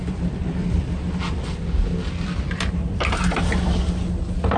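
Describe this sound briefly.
Steady low hum and rumble of a sailing yacht under way, heard from inside its cabin, with a few short knocks and creaks.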